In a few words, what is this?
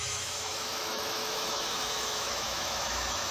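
circular saw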